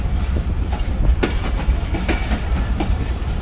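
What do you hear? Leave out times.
Passenger coaches of a departing express train rolling past at close range, their wheels clicking and knocking irregularly over the rail joints above a steady low rumble.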